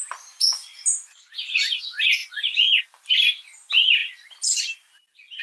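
Birds chirping: a quick run of short, high, down-slurred chirps, several a second, busiest through the middle, with a few sharp ticks before them.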